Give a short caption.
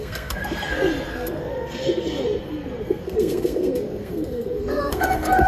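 Domestic pigeons cooing: many low coos overlapping, each bending up and down in pitch.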